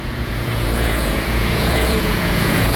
Beitou, Taipei - Traffic
Traffic, Sitting on the ground, Sony PCM D50 + Soundman OKM II